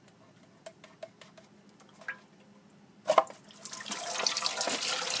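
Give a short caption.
A few faint clicks.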